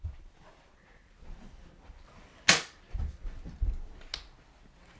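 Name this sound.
scuffle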